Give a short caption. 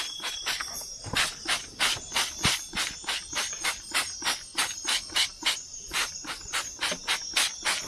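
A plastic hand trigger sprayer squirting over and over in quick runs of short hissing spurts, with brief pauses, as plant leaves are sprayed against leaf-eating pests. Insects trill steadily underneath.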